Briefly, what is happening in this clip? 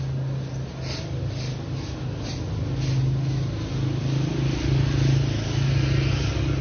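Motor vehicle engines running in street traffic.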